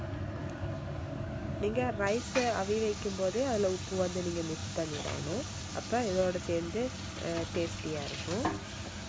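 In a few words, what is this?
voice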